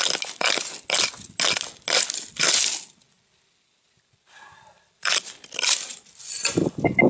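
A small hand hoe chopping into hard, dry, stony ground full of quartz, about two sharp strikes a second. After a pause of about two seconds the chopping starts again for a few more strikes.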